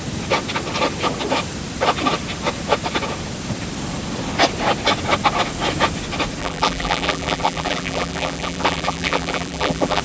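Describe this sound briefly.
Plastic Megaminx puzzle being turned by hand: a quick, irregular run of clicks and clacks as its faces turn, with a sharper, louder click now and then, over a faint steady hum.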